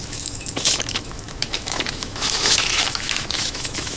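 Soft rustling with many small, sharp clicks and ticks scattered through it: the handling noise of clothing, books and a binder as people move close together.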